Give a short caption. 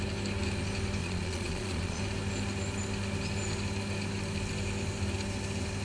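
Steady electrical-mechanical hum of ventilation plant: air-handling units and ductwork running.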